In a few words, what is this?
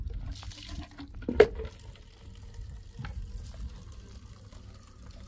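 water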